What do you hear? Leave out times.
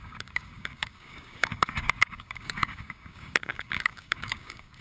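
Snowboard edge scraping and hissing over packed snow, swelling and fading with each turn, with frequent sharp clicks and knocks.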